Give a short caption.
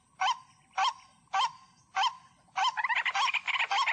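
Waterhen calling.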